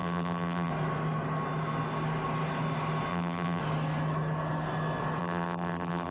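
A farm tractor with its planter runs steadily in the background, a constant low hum under an even mechanical noise that does not change.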